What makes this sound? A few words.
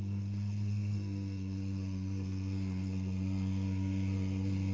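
car engine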